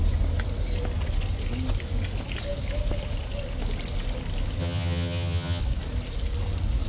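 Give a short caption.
Water splashing and trickling from a garden fountain, over a steady low rumble.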